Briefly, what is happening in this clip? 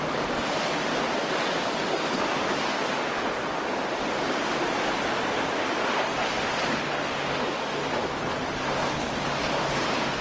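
Surf and waves with wind noise on the microphone, under a steady low drone of outboard motors from boats running through rough water.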